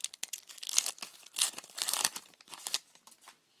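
Rustling and crinkling of trading cards and their wrapper being handled, in a run of short bursts that stops about three seconds in.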